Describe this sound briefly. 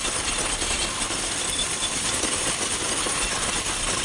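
Dense, loud noise texture from an experimental sound-design track, spread from deep to very high pitches.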